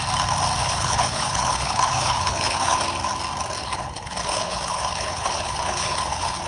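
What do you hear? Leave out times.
Comandante C40 hand coffee grinder being cranked, its burrs crunching coffee beans at a coarse setting in a steady, continuous grind.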